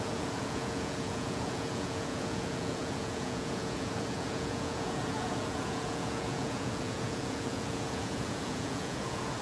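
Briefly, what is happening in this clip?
Steady background noise of an indoor water park: an even rush of running water and air handling.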